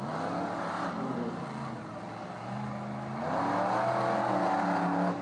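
Monster truck engine revving up twice: a short rise in pitch about a second long, then a longer, louder run that climbs, holds and cuts off near the end.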